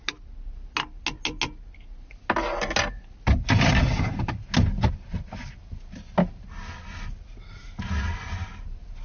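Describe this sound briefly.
Kitchen handling noises while seasoning a slow cooker stew: scattered light clicks and clinks of small spice jars being opened and shaken.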